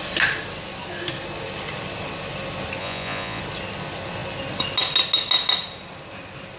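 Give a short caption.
Metal skimmer clinking and scraping against a stainless-steel pot as fried ginger strips are scooped from the oil.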